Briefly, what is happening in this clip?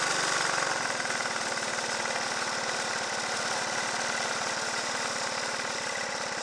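Go-kart engine running steadily at low speed, close to the kart's onboard microphone.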